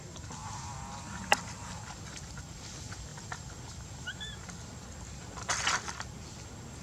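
A large dry leaf crinkling and rustling as a baby monkey grabs and presses on it: one sharp crackle about one and a half seconds in, and a longer rustle about six seconds in.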